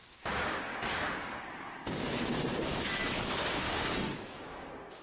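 Gunfire: two single shots about half a second apart, then a sustained volley of rapid gunfire starting about two seconds in and lasting about two seconds before dying away.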